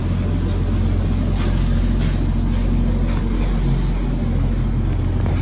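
A steady low rumble, with a few faint taps and two short high falling chirps about two and a half seconds in.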